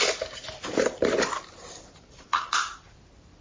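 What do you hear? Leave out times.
Small plastic makeup cases being handled and twisted open by hand.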